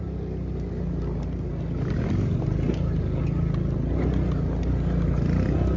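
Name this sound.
ATV engine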